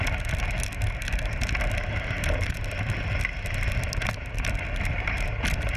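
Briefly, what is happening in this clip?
Dog sled running fast over a packed snow trail: a steady, loud rumble and hiss from the runners on the snow.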